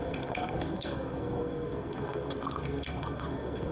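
Close-up mouth and hand sounds of eating soft, juicy motoa fruit: the peel being pulled apart by hand and the flesh chewed, heard as a few sharp wet clicks, the clearest about half a second, one second and three seconds in.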